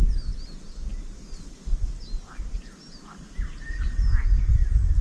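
Small birds chirping and singing in short, scattered calls, over an uneven low rumble on the microphone that grows louder in the second half.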